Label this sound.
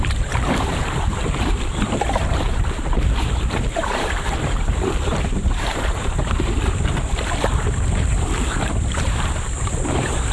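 wind and water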